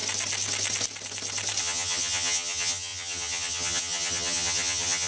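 Peake No. 1 model steam engine running steadily on live steam, with a rapid, even ticking beat and a steady low hum underneath.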